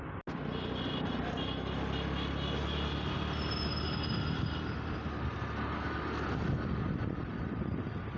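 Steady road and engine noise from a moving vehicle on a city street, with a thin high squealing tone from about one to five seconds in. The sound drops out briefly about half a second in.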